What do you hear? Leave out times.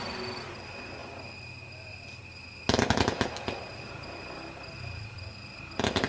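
A 110-shot 'Peacock' fireworks cake firing.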